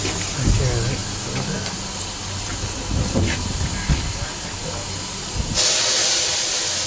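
RSH Ugly class 0-6-0 saddle tank steam locomotive moving slowly up to the platform. About five seconds in, a loud hiss of escaping steam starts suddenly.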